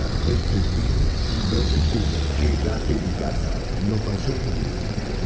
Estacion El Palomar, Provincia de Buenos Aires, Argentina - COVID announcement at the train station
Walking out of the train station, an almost desert street and a car passes by blasting a government annoucement of COVID lockdown.